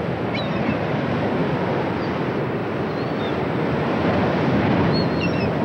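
Steady wash of waves on open water, swelling slightly, with a few faint short bird chirps scattered through.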